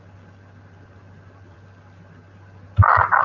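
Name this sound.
phone voice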